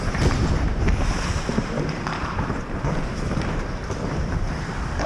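Wind buffeting a helmet-mounted GoPro's microphone as the wearer skates, over the scrape of skate blades on ice, with a few sharp clicks.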